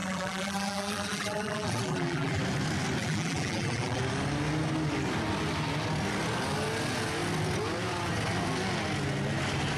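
Several race car engines running and revving at once on a dirt track, their pitch rising and falling continuously.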